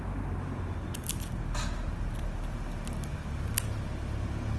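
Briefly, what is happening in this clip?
Crow pecking at a peanut on asphalt: sharp, irregular clicks and cracks of its beak striking the shell.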